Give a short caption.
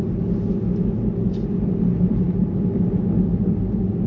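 Steady low road and tyre rumble inside a moving car's cabin on a paved road.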